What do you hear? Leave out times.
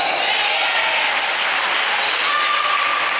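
Basketball game in play: sneakers squeaking on the court floor as players run, over a steady background of shouting voices from players and spectators.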